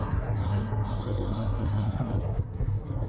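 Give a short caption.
Riding inside a moving city bus: a steady low engine and road rumble, with passengers talking in the background.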